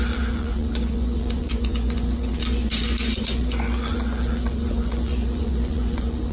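Wing nut on a chrome drop-base air cleaner lid being turned down by hand to secure the lid: scattered light metal clicks and scrapes, busiest about two and a half seconds in, over a steady low hum.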